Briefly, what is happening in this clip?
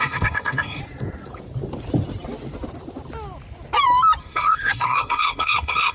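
A large bird calling.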